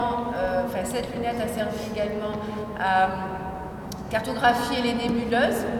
A short excerpt from a tour about the observatory, taken from inside the observatory. Unfortunately the sound of the roof opening did not record very well so is not included, but in this recording you can hear the echoes of the guide's voice.